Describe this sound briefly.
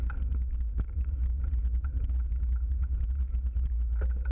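Mountain bike riding over dirt singletrack: a steady low rumble of wind buffeting the microphone, with rattles and knocks from the bike jolting over the rough trail.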